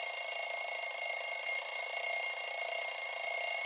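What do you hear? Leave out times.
Countdown timer's finishing alarm going off as the timer runs out at zero. It starts suddenly and rings without a break, several steady high tones over a lower fluttering one.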